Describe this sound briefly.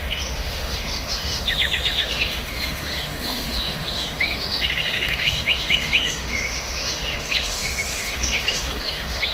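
Small birds chirping and singing on and off, with short trills, over a steady low background hum.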